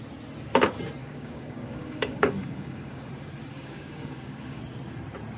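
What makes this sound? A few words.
metal clank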